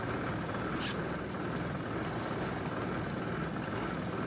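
Boat engine running steadily, a constant mechanical drone with a faint steady whine, with one brief click about a second in.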